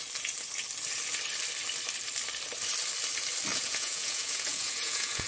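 Chunks of red meat sizzling as they fry in hot oil in a stainless steel pot, a steady hiss with a couple of light knocks.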